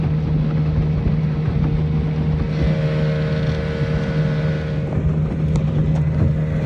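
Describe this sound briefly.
Outboard motor of a small open boat running at a steady cruising speed, a constant low drone, with wind on the microphone.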